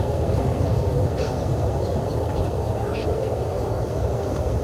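Small birds calling in many short, quick chirps over a steady low background rumble.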